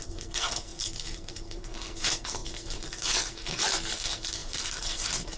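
Foil wrapper of a Topps Chrome baseball card pack being torn open and crinkled by hand, in a run of irregular crackles and rips, loudest from about two to three and a half seconds in.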